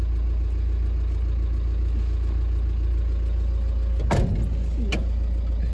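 Car engine running with a steady low rumble, heard from inside the cabin. About four seconds in comes one short, sharp, louder sound, and a fainter click follows a moment later.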